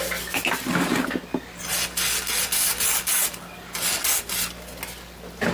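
Paper towel rubbing and scrubbing over the greasy metal joint of a desk fan's neck, wiping off old grease in a series of short, irregular strokes.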